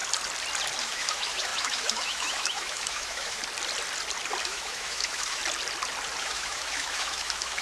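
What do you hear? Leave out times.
Small river flowing: a steady rush of water with fine trickling and splashing.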